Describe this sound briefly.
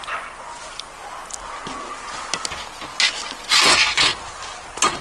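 Metal cooking utensils clattering: a quiet start with faint ticks.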